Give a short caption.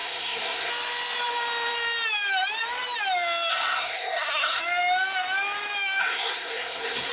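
Compact trim router with a roundover bit cutting along the edges of a pressure-treated pine post, rounding them over.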